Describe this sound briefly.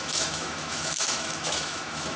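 Handling of foil trading-card packs and their cardboard hobby box: a series of short crinkles and soft knocks as packs are set down in a stack on a mat.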